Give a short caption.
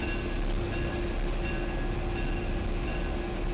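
Diesel locomotive No. 710's engine running steadily while the locomotive moves slowly, heard from its outside walkway.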